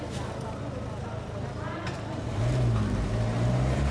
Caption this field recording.
Occasional tourists passing by. A car driver is trying several times to get into the small parking space. The owners of the small shops across the street are talking to each other. Recorded in Mid/Side Technique . With NTG3 as mid and AKG CK94 as figure 8 microphones. The Mics where placed in a Rode Blimp and handheld.